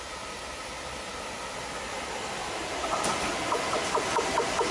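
SNCF BB 27000 electric locomotive hauling a freight train, approaching and passing through a station, its rumble growing steadily louder. From about halfway through, high ringing tones broken into quick pulses and regular wheel clicks join in as the locomotive reaches the platform.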